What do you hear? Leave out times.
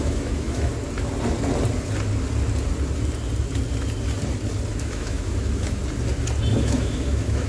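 Outdoor ambient noise dominated by a steady low rumble, with a few faint scattered clicks.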